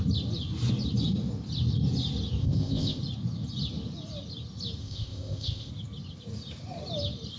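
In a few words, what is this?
thunder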